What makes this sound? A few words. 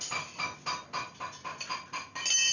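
metal tapping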